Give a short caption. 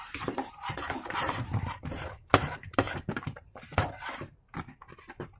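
Metal spoon stirring thick, thickening rice-flour dough in a stainless steel pot: irregular scraping strokes with short pauses between them.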